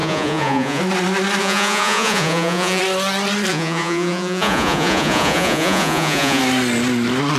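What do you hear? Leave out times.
Rally2 cars driven flat out on a tarmac stage, several in turn. Their turbocharged four-cylinder engines are revving hard, the note climbing and dropping with each gear change and each lift for the bends.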